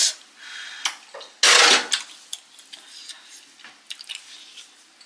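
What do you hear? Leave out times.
Wooden chopsticks working in a glass food container: a few short scrapes and clatters.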